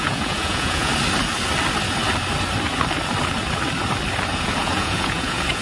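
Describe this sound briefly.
Hero Splendor Xtec motorcycle riding along a highway: the engine runs steadily under a constant rumble of wind and road noise.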